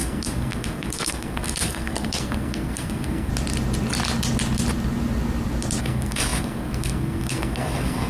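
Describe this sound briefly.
The plastic wrapper of a Nestlé Munch chocolate wafer bar crinkles and tears as it is picked at and ripped open, in short irregular crackles.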